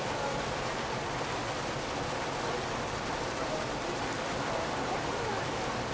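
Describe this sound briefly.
An artificial waterfall fountain: a single stream of water falling from a high spout into a shallow pool, splashing steadily.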